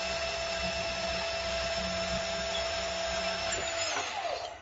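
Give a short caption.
DeWalt cordless portable band saw cutting through the old cast-iron flange ear, running steadily.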